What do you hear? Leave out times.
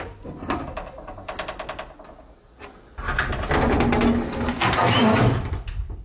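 Door being handled and opened: a string of knocks, clicks and rattles.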